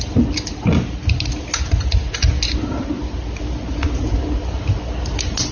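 Small screwdriver working a tiny screw into a toy hexacopter's plastic motor pod: a scatter of faint, light clicks and ticks, with a couple of sharper clicks near the end.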